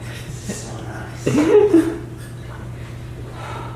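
A man's short, loud vocal noise about one and a half seconds in, its pitch rising and then falling, over a steady low hum in the room.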